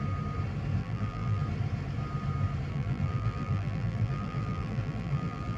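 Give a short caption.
Heavy diesel earthmoving machinery running steadily.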